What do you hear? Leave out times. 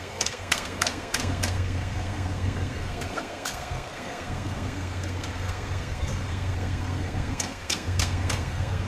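Steel slotted skimmer clinking and tapping against an aluminium kadhai and a steel lid as fried peanuts are scooped out and tipped off, in three quick clusters of sharp clicks over a steady low hum.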